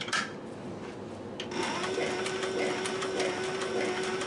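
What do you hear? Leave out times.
Industrial sewing machine stitching through thick, lined leather, the motor running with a steady hum.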